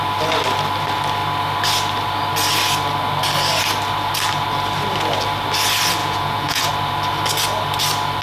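A sheet of stickers crinkling and rustling as it is handled and peeled, in short scattered bursts. A steady low hum runs underneath.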